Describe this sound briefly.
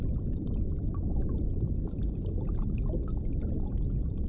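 Sea-surface ambience of wind and waves washing.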